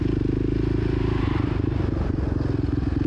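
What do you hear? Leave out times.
Yamaha Raptor 700 quad's single-cylinder four-stroke engine pulling under throttle while being ridden, on a clutch the rider suspects of slipping.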